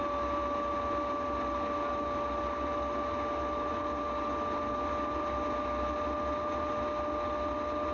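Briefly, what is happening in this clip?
Klimov VK-1 centrifugal-flow turbojet running steadily on a ground test stand: a loud, even jet rush with a high whine that slowly creeps up in pitch.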